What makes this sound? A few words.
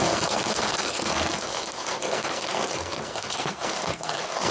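paper bag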